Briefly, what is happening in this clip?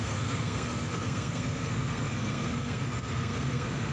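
Loud, steady drone of heavy machinery running without a break: a deep rumble overlaid with a few constant hums at fixed pitches.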